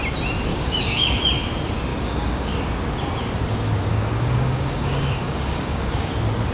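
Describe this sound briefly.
Woodland ambience.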